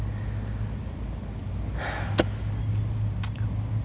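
A single breath drawn on a joint about two seconds in, followed by a small click and another faint click a second later, over a steady low hum.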